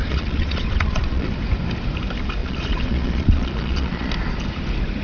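Low, steady rumble of wind and water around a small boat at rest, with a few faint clicks and one dull thump about three and a half seconds in.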